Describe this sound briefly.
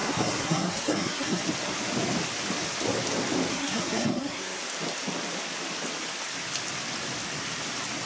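Steady rain with two long rolls of thunder.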